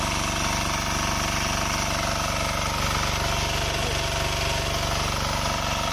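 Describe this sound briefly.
Small diesel engine running steadily, driving a generator.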